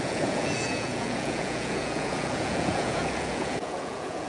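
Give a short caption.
Steady rush of running water.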